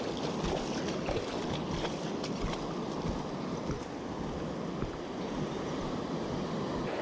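Shallow surf washing over the beach, a steady rush of water with wind on the microphone and a few faint ticks.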